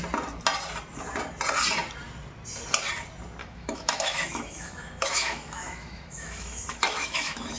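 A metal fork scraping and clinking against a metal plate as it turns pieces of fried soya chunks, in irregular strokes with sharp clicks. A low steady hum runs underneath.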